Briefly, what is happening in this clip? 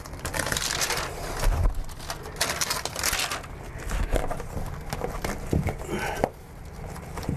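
Close handling noise of a fabric-covered Hypervent mattress vent mat being stuck down: rustling and crinkling as the carpet tape's backing paper is peeled off and the mat is smoothed flat. Irregular knocks and scrapes as hands and knees press it onto the plywood bed base.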